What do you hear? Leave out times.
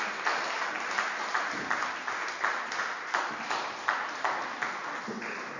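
Audience applauding.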